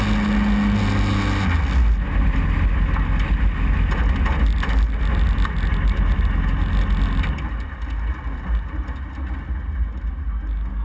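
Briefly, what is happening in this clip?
Race car engine heard onboard, running at speed with its pitch wavering up and down through the turns.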